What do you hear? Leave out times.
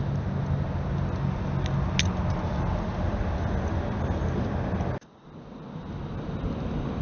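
A metal chain stringer clinks and jingles with a few sharp clicks as crappie are clipped onto it, over a steady low hum.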